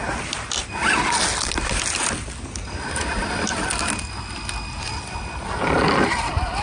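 Brushed electric motor and geared drivetrain of a 1:10 scale RC crawler whining in low gear, the pitch rising and falling with the throttle, with scattered clicks and crackles from the tyres and a louder swell about five and a half seconds in.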